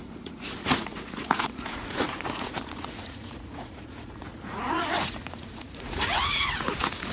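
A zipper being pulled, in two long rasping strokes about four and a half and six seconds in, after a few scattered clicks and knocks.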